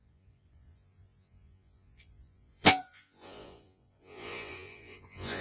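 A single shot from a PCP air rifle about two and a half seconds in: one sharp crack with a brief ring, followed by a few softer noises.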